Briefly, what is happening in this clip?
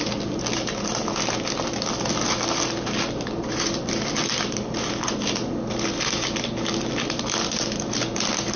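Small clear plastic bags of diamond-painting drills crinkling and rustling as they are handled and set down on a table, with small clicks throughout, over a steady low hum.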